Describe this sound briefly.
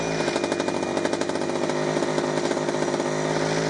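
Small two-stroke engine of a 1996 Sabre HTS-43 petrol hedge trimmer running with a freshly rebuilt carburettor.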